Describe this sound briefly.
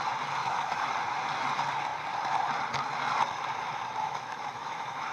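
HO-scale model train running along its track, heard close up from track level: a steady mechanical rattle and hum from the motor and wheels, with occasional sharp clicks.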